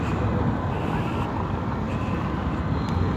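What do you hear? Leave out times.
Steady city street noise: a low rumble of traffic.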